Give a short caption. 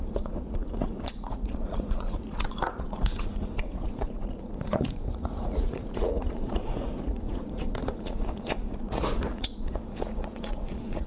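Close-miked eating sounds: one person biting and chewing, with crunches and many sharp, wet mouth clicks and smacks coming irregularly all the way through.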